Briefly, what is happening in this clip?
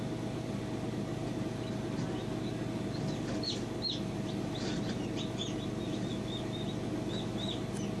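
Newly hatched chicks peeping.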